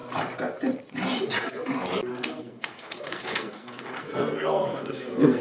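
Indistinct low talk that no one catches clearly, with a few sharp clicks and rustles of small items being handled.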